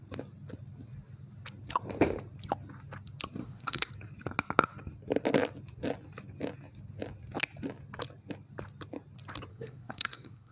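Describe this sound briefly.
Close-miked crunching and chewing of something hard and brittle.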